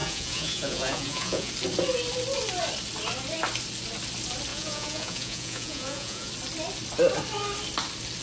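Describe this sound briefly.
Chicken breasts frying in oil in a nonstick skillet, a steady sizzle, with a few sharp clicks and taps over it.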